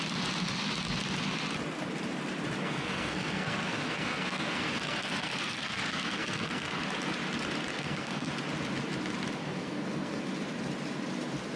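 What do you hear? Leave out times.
N-gauge model trains, a Micro Ace 811 series and a Kato 885 series, running on layout track: a steady rushing rattle of small wheels on the rails and motor whir.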